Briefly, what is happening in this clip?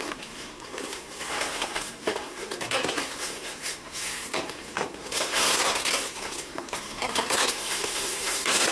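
Wrapping paper and tissue paper crinkling, rustling and tearing in irregular bursts as a Doberman noses and tugs open a Christmas present.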